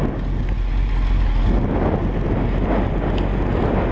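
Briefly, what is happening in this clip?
Sportbike engine running at riding speed under heavy wind rush.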